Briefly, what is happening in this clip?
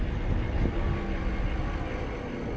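Electric bike riding along a paved road: wind buffets the microphone with a heavy low rumble, under a faint steady hum from the bike's motor.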